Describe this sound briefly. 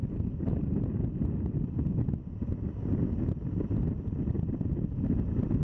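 Motorcycle riding along at low speed, its engine running under heavy wind buffeting on the bike-mounted microphone.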